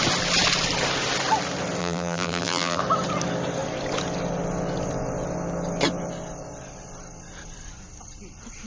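A person falls into a shallow pond with a loud splash, then water sloshes and splashes as she thrashes about. The splashing dies down over the last few seconds.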